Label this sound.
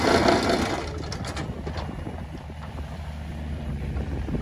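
pile driver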